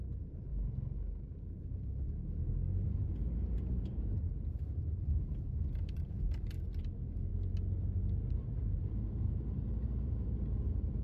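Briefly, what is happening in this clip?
Car driving slowly over a rough gravel road, heard from inside the cabin: a steady low rumble of tyres and engine, with scattered sharp clicks and rattles.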